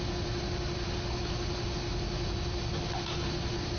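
Steady indoor room noise: an even hiss with a constant low hum, and one faint tick about three seconds in.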